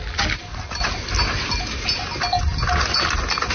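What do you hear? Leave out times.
Bells on a grazing flock of sheep clinking and tinkling irregularly, many short clinks and brief ringing notes.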